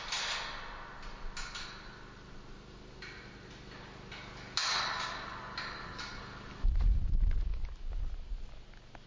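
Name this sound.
farm animals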